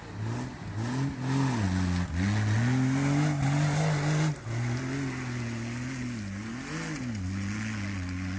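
An off-road 4x4's engine under load, its revs rising and falling again and again, highest about two and a half to four and a half seconds in, then dropping sharply and settling to a lower, steadier note.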